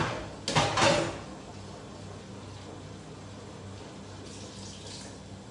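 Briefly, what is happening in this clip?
Kitchen handling noises at the stove.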